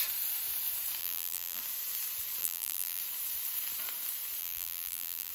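Diced onions sizzling on a hot steel flat-top griddle set to medium heat, a steady frying hiss. A brief louder rush of noise comes right at the start.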